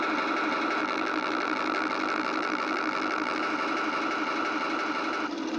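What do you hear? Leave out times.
Radio-controlled Tiger I tank model's onboard sound unit playing a simulated tank engine, running steadily. Its pitch steps up and down several times as the throttle changes.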